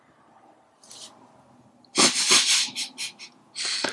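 Stifled, breathy laughter: a run of short puffs of breath starting about halfway through.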